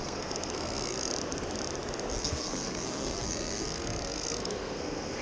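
Steady rush of river rapids, with a fly reel's drag buzzing in spurts as a hooked salmon pulls out line.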